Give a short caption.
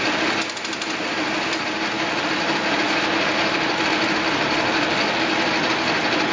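Metal lathe running and turning a motorcycle gearbox shaft, a steady machine hum with a hiss of cutting.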